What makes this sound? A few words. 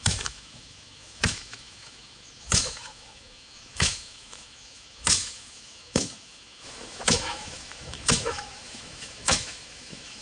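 chopping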